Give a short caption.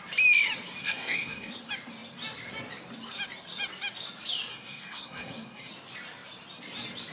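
Caged masked finches calling, many short, high chirps all through, mixed with small clicks and wing flutters as the birds hop and fly to the feeder.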